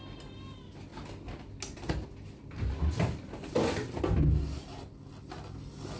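The hinged metal lid of an electric roti maker is handled and brought down onto a chapati, giving a sharp knock and then a heavier clunk a little past the middle as it shuts.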